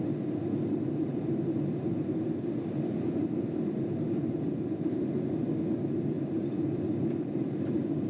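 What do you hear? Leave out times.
Steady cabin roar of a Boeing 777-200 in its climb after takeoff: engine and airflow noise, a deep even rumble that does not change, heard inside the cabin.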